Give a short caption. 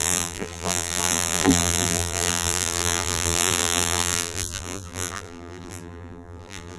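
Clear plastic bag crinkling and rustling as a new chainsaw is pulled out of its wrapping, with a couple of sharp clicks.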